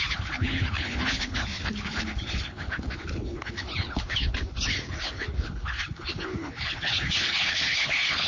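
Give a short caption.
A big flock of gulls calling without a break, a dense chorus of overlapping harsh cries.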